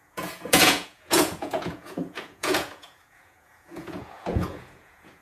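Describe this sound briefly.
Plastic housing of a CNY E960 embroidery machine being handled and worked loose with a screwdriver: an irregular string of knocks, clacks and scrapes.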